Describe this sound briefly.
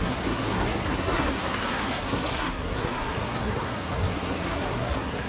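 Ocean surf washing onto a beach, a steady rush of waves, with a low rumble of wind on the microphone.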